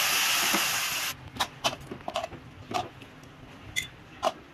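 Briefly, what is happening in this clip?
Chinese broccoli sizzling in a wok while a metal spatula stirs and scrapes it, with clacks of the spatula on the pan.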